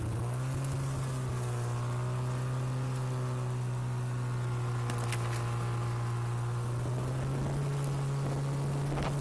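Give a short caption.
Snowmobile engine running loud and steady under way, heard from the sled itself.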